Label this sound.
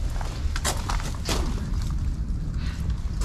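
footsteps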